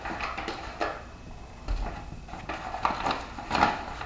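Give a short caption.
Hands working pizza dough in a stainless steel mixing bowl: irregular scraping and rubbing against the metal, with a few light knocks of the bowl.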